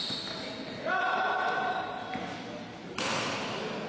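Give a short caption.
A basketball is dribbled and bounced on an indoor court, with repeated short thuds. Unclear voices of players and spectators carry over it, echoing in a large hall.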